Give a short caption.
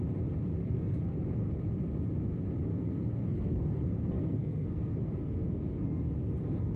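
Steady cabin noise of a jet airliner climbing after takeoff: the low rumble of the engines and rushing air heard from inside at a window seat, with a faint steady hum over it.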